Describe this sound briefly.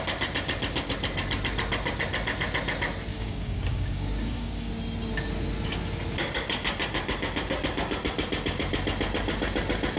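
Excavator-mounted hydraulic breaker hammering pavement in rapid, evenly spaced blows over a diesel engine's running.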